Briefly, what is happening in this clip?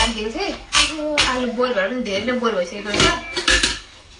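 Metal cookware clattering on a stovetop: a pot lid is lifted and aluminium pots and a utensil knock together.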